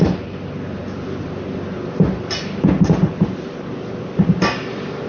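Hands dredging a flounder fillet in flour in a stainless steel mixing bowl: a few short clusters of soft pats and thumps against the bowl, with brief rustles of flour.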